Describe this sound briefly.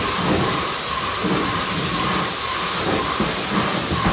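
Hose-fed paint spray gun spraying paint onto a wooden wall: a steady high hiss, with a fainter uneven hum underneath.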